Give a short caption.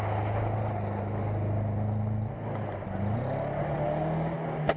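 Off-road 4x4 engines, including a UAZ-469, running hard through deep water and mud. The engine pitch drops and climbs again several times as the drivers rev against the load, and the sound breaks off abruptly a few times.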